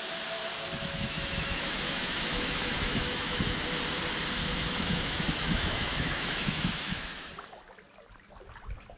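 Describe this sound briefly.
Steady rushing hiss of a waterfall spilling down a sea cliff onto the rocky shore.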